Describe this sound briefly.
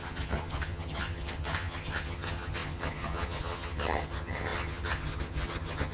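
A large kitchen knife sawing into the thick, knobbly rind of a whole jackfruit: a steady run of irregular rasping, scraping strokes.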